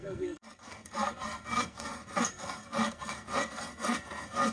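Hand saw cutting through a branch of firewood in steady back-and-forth strokes, about three a second. A man's voice breaks off just before the sawing starts, about half a second in.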